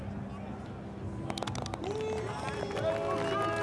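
People's voices talking over a steady low hum, with a few sharp clicks about one and a half seconds in.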